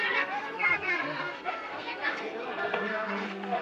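Crowd chatter: many voices talking at once, overlapping so that no single speaker stands out.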